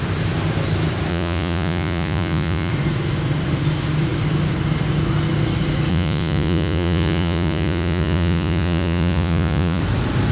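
Forest ambience: a steady low rumble with a few short, high chirps scattered through it, likely from birds.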